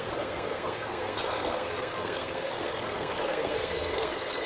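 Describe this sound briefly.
Stick (arc) welding on an excavator track roller: the electrode arc crackling and hissing steadily over the hum of the welding set.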